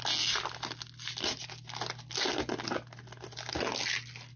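Foil wrapper of a Pokémon trading-card booster pack being torn open and crinkled by hand, in a series of short rustling bursts.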